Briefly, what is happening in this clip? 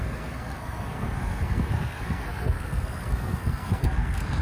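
BMX bikes rolling over concrete sidewalk and street, with wind rumbling on the microphone and irregular knocks and rattles from the bikes throughout.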